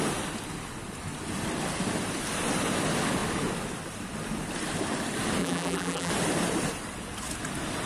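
Small Black Sea waves washing onto the shore. The surf swells and eases about every three seconds.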